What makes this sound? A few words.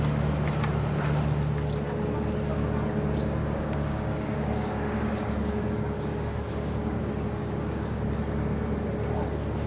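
hum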